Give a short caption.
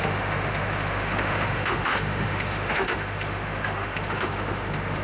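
Wooden knocks and clatters as a wooden shutter and boards are handled.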